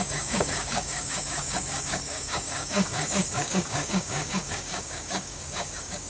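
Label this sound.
hand saw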